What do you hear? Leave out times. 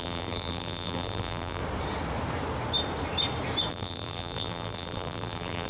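Steady outdoor background noise with scattered short, high bird chirps and calls, and a few sharp clicks.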